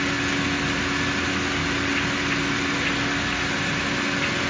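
Steady drone of running machinery on a fishing boat's deck during unloading, with a constant low hum and a thin high whine, plus a few faint ticks.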